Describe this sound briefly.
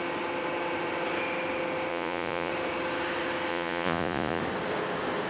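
Heavy industrial machinery running steadily.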